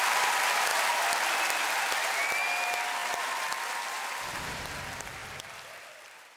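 Large theatre audience applauding, with a few cheers and a whistle among the clapping. The applause fades away to silence in the last two seconds.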